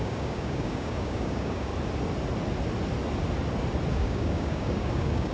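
Ocean surf breaking on a sandy beach, a steady rushing wash of noise, with wind rumbling on the microphone.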